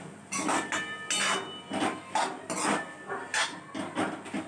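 A metal spatula scraping and knocking against a metal kadhai as it stirs dry cluster-bean bhaji, in a run of uneven strokes. A few of the strokes leave a brief metallic ring.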